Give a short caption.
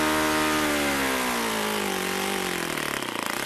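YS F-120 single-cylinder four-stroke glow engine swinging a 15x8 propeller, idling steadily.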